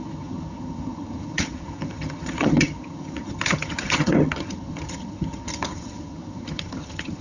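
Kitten at play with a toy, a small bell jingling in quick bright bursts, busiest near the end. Two dull thumps in the middle, the second the louder, as the kitten scrambles off a lap onto the floor.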